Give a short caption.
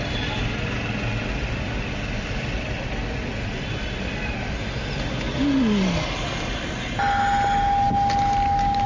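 Toyota Innova HyCross dashboard warning tone.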